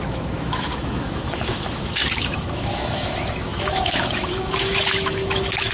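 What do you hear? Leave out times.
Insects chirping in a steady, evenly spaced pulse.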